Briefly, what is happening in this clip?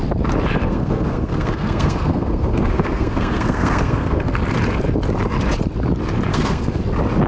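Wind buffeting the microphone of a camera on a mountain bike riding fast down a gravel trail, over the steady rolling noise of the tyres on loose gravel, with scattered clicks and rattles from the bike.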